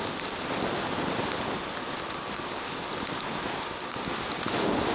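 Heavy rain falling on a handheld camera, with many sharp raindrop ticks on the device over a steady rush of rain. Wind noise swells louder near the end as the bicycle descends the wet road.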